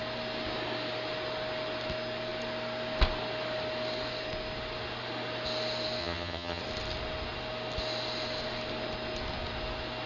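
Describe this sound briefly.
Shark Navigator upright vacuum running over carpet: a steady motor whine under a rushing airflow.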